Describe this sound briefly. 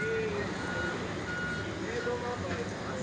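A vehicle's reversing alarm beeping: short, single-pitched high beeps repeating at even spacing over steady street traffic noise.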